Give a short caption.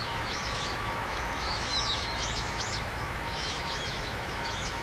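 Small birds chirping in quick, repeated short calls over a steady distant hum and rumble.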